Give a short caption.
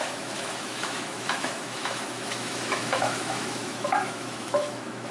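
Food sizzling in a frying pan while a wooden spatula stirs it, with repeated scrapes and knocks against the pan.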